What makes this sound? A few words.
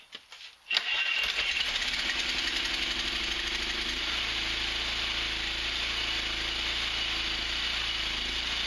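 small engine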